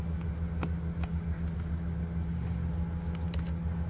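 Steady low hum throughout, with two sharp clicks about a second in and a few faint ticks later as plastic wiring-harness clips are pressed into the back of a car door panel.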